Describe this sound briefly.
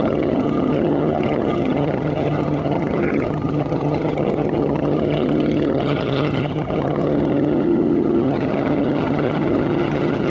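Racing supermoto motorcycle engine heard from a camera mounted on the bike, revving up hard and dropping back again and again as it accelerates through the gears out of corners and shuts off for braking.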